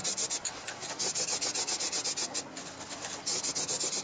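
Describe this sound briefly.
Aerosol spray can of engine enamel hissing in long passes as a first coat goes on.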